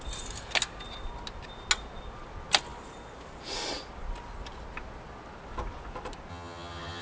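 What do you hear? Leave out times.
Small metal clicks and taps.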